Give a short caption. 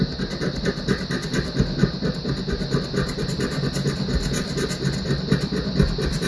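Metal knife blade scraping the scratch-off coating from a paper instant lottery ticket, in quick, rhythmic back-and-forth strokes.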